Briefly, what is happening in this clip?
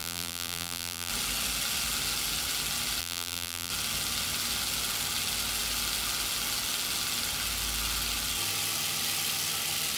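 Miniature four-coil solenoid boxer engine running fast, at about 9,000 rpm, with a dense, steady mechanical buzz from its coils and crank.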